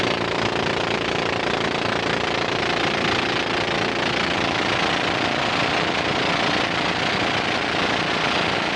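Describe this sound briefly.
Engine of a small motorized river boat (bangka) running steadily at speed and driving its propeller shaft, with water rushing along the hull.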